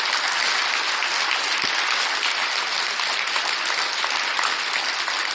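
Audience applauding steadily, a dense patter of many hands clapping, which cuts off abruptly near the end.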